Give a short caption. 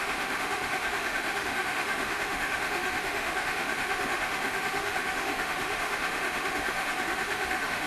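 Starter cranking a Ford 5.4-liter three-valve V8 over steadily without it firing. The engine is held in clear-flood mode with the gas pedal floored, so it only turns over to prime the new oil pump and build oil pressure.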